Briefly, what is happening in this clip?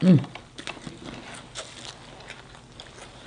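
Close-up eating sounds: biting and chewing crispy fried chicken wings, with crunching of the fried coating and wet mouth sounds.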